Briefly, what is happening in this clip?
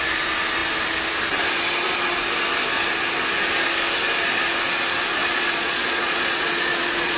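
Handheld hair dryer running steadily, blowing on hair being brushed out with a paddle brush.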